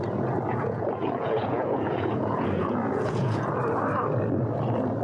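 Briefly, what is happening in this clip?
A pride of lions growling and snarling continuously as they compete for places at a zebra carcass while feeding.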